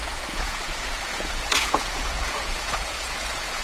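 Steady rush of a flowing stream, with a brief sharp sound a little under two seconds in.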